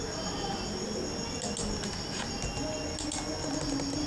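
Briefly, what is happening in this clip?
Scattered computer keyboard and mouse clicks, a few at a time, while text is typed and edited. Under them runs a steady high-pitched whine.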